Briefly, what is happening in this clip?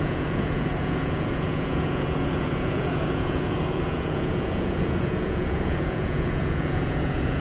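Heavy construction machinery running steadily: an even engine drone with a low, unchanging hum.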